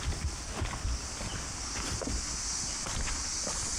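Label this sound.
river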